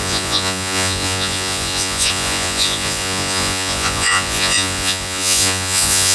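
Mukbang eating sounds: soft wet chewing of noodles in soup with small clicks of a metal fork and spoon. Two sharper clinks a little past halfway are the loudest sounds, as the utensils are left in the ceramic bowl, followed by a brief papery rustle of a tissue.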